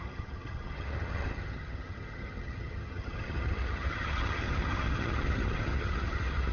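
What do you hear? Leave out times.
Ocean surf washing up the beach in repeated swells, with wind on the microphone giving a few brief low thumps.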